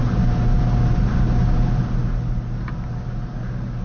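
Steady low room hum with the faint scratch of a felt-tip pen stroking across paper in the first half, then a single small click about three seconds in.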